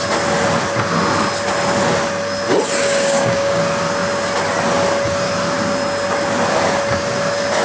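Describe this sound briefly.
Nilco S12 tub vacuum cleaner running with a steady motor whine over a rushing air noise, its floor tool being pushed over carpet while it grips the pile.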